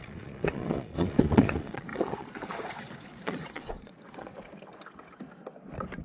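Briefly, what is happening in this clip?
Water sloshing against a fishing kayak, with irregular knocks and rustles as gear such as the landing net is handled.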